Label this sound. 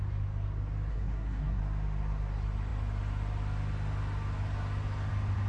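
motor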